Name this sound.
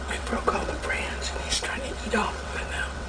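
whisper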